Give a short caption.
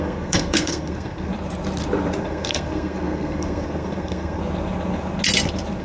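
Small metal clicks and clinks as tweezers pry a phone's loudspeaker module out of its metal frame and the part is set down.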